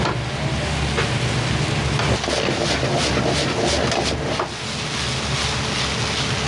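Wok cooking in a restaurant kitchen: a steady low rumble of the burner or extractor under sizzling, with sharp metal clinks of a ladle against the wok, several close together in the middle.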